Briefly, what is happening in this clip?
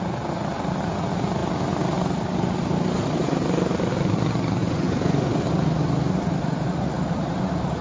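Laden light dump truck's diesel engine pulling uphill under load: a steady, working engine note with road noise.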